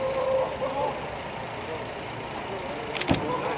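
A Volkswagen estate car idling at a standstill, then a car door shut with a single thump about three seconds in.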